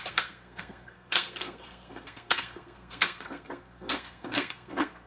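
A run of short, sharp knocks and clatters, about a dozen of them at uneven intervals.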